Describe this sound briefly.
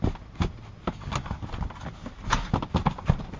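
Irregular knocks and clicks of a folding kayak's frame parts being handled, as a frame rib is worked into position in the frame.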